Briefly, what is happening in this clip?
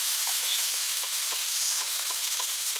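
Food frying in hot oil in a metal wok.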